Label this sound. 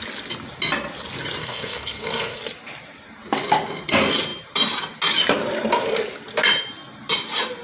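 pouring water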